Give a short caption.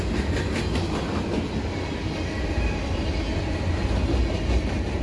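Empty covered hopper cars of a freight train rolling past close by, their wheels running over the rails with a steady low rumble and clatter.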